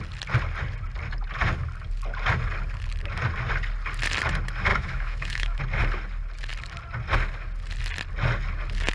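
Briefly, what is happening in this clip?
The hull of a 1971 AMF Sunfish sailboat underway through choppy water, with waves slapping and spray splashing irregularly against it, under a steady low rumble of wind buffeting the microphone.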